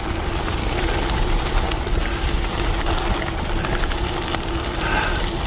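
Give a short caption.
Gravel bike's 42 mm Teravail tyres rolling over a loose gravel track: a continuous crunching rumble mixed with wind noise on the microphone, with a steady hum underneath.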